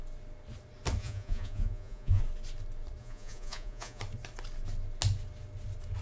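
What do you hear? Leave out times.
Football trading cards being handled and flipped through by hand: soft rubbing and flicking of card against card, with a few sharp ticks.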